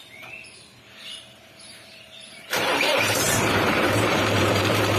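Mahindra tractor's diesel engine started on the key, catching suddenly about two seconds in and settling into a steady idle. Faint bird chirps before it starts.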